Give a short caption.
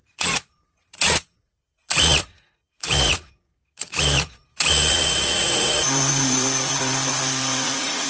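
Cordless drill with a 3/16-inch bit drilling out the rivets of a binder's ring mechanism: six short pulls of the trigger.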